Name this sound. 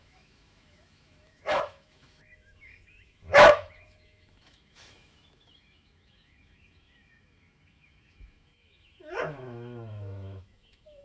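dog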